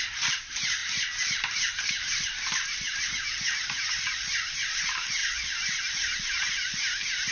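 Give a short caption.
Motor-driven LEGO Technic pneumatic pumps running steadily: a high mechanical whir that pulses rapidly and evenly with the pump strokes.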